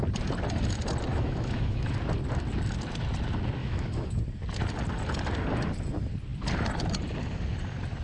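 Mountain bike rolling fast down a loose dirt track, with wind buffeting the microphone into a dense low rumble. Tyres crunch over dirt and stones, and frequent clicks and rattles come from the bike; the rush eases briefly twice in the second half.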